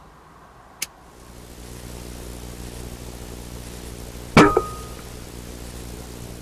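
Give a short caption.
A few sharp clicks.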